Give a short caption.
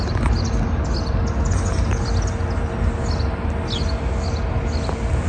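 Outdoor ambience: small birds chirping now and then over a steady low rumble and a faint steady hum.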